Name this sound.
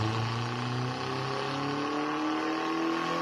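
car engine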